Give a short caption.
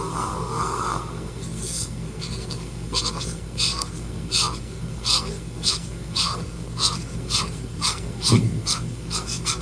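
Marker tip rubbing across paper, faint.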